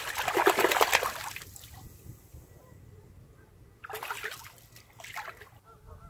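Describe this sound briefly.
Hooked flatfish thrashing and splashing at the water surface on the line, in two bouts of splashing. The first bout is the longest and loudest.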